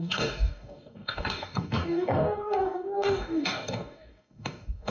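Irregular clicks, taps and clinks of kitchen utensils, bottles and a glass dish as a cucumber salad is seasoned, with a short wordless hummed voice in the middle.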